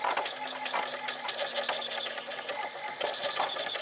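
HP OfficeJet Pro 8020 inkjet printer printing its print-head alignment page, heard as the print carriage shuttling and the paper feeding: a steady mechanical whir with many quick clicks. A sharper clack comes about a quarter second in.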